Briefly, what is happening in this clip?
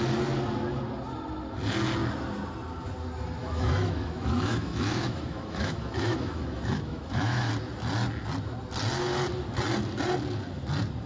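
Monster truck's supercharged V8 engine revving hard again and again, its pitch rising and falling.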